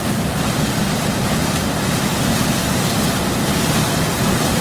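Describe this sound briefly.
Case IH 2366 combine running under load while harvesting popcorn.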